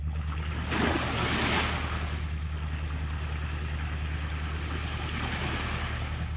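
Sea water rushing and splashing along a moving ship's hull over a steady low engine drone, with a louder surge of spray about half a second in.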